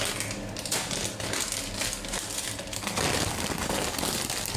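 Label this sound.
plastic bag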